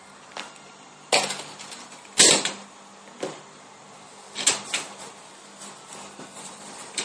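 Cardboard phone box handled on a wooden table: a string of short knocks, scrapes and rustles as it is picked up, turned over and set down, the loudest about two seconds in.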